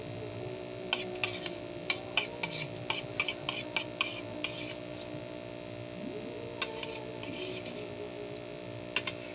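Close-up eating sounds: a metal spoon clinking and scraping on a ceramic plate, and wet chewing clicks, in quick crackly clusters while rice porridge is eaten with chili. The clicks come in three bunches with short pauses between them.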